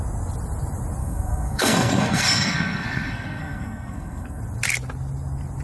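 A single shot from a Henry X Model lever-action .30-30 rifle firing a 170-grain Remington load, about a second in, with a long echoing tail. About half a second later comes the faint ring of the steel target being hit at 125 yards. Near the end there is a short, sharp metallic clack as the lever is worked to eject the case and chamber the next round.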